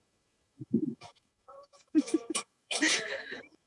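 Scattered brief voice sounds over a video call: short broken snatches of voices cut in and out by the call audio, with a short breathy burst about three seconds in.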